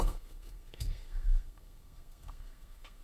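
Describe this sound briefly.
A hand-held blade slitting the packing tape on a cardboard case, with tape tearing and cardboard scraping: several long rasping strokes and a few sharp clicks.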